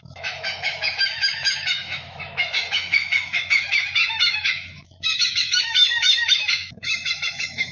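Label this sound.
hornbill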